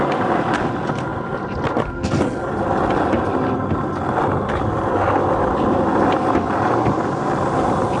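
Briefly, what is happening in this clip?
Skateboard wheels rolling over a concrete skatepark surface in a steady grinding rumble, broken by a few sharp clacks of the board popping and landing.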